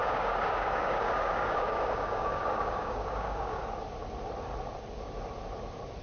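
A long, slow exhale through the mouth, a soft breathy hiss that fades gradually over about five seconds: the eight-count out-breath of a paced breathing exercise.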